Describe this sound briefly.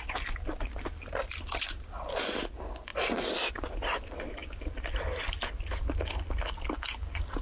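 Close-up eating sounds: a person chewing and slurping noodles in soup.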